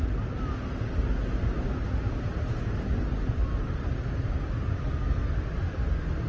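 Steady low rumble of outdoor ambience at an even level, with no single event standing out.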